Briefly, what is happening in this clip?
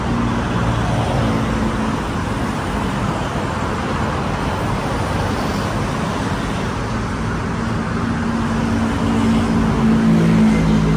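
Busy city road traffic, a steady wash of car and motorbike engines and tyres.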